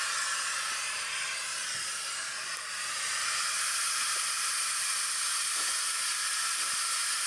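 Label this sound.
steam locomotive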